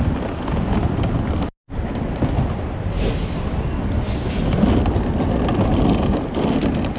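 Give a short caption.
Street ambience heard on foot: steady traffic passing on the road, with wind buffeting the microphone.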